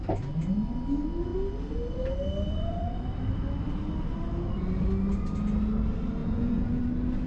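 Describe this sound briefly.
Siemens Combino tram standing with a steady hum, a few clicks and short beeps.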